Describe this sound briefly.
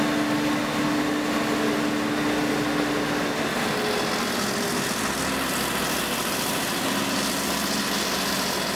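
Claas Jaguar 940 forage harvester running steadily under load while chopping maize: an engine drone with a bright rushing hiss of crop through the machine.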